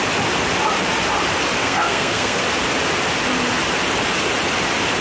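Muddy floodwater rushing down a steep street in heavy rain: a steady, loud rush of water.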